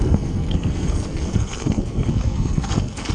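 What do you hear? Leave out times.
Mountain bike descending a rough dirt-and-rock trail at speed: tyres rumbling over the ground with constant rattling and clattering from the bike, and wind buffeting the microphone.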